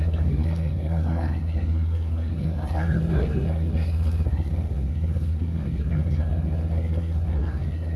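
A boat's engine running with a steady low drone, with people chattering indistinctly in the background.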